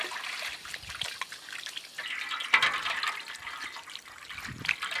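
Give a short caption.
Water poured over a rack of raw lamb ribs as they are rinsed by hand, splashing and trickling unevenly onto a metal tray.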